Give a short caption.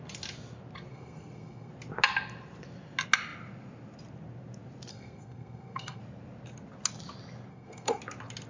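Hand ratchet wrench clicking.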